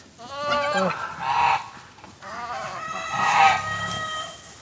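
Chickens calling: a short call and a brief cluck-like call in the first half, then a rooster crowing for about two seconds.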